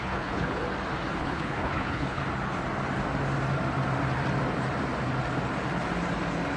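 Model railroad layout with diesel switcher locomotives running, heard as a steady, even noise mixed with the background din of an exhibition hall.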